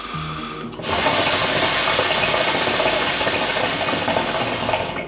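Water bubbling in the base of an Adina Impact hookah as smoke is pulled through the downstem, a dense gurgle lasting about four seconds, starting about a second in and stopping near the end. It comes with a draw test on a normal-length downstem, which is judged an ordinary draw, not too light and not too hard.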